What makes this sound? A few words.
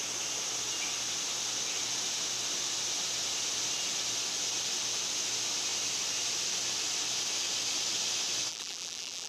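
insects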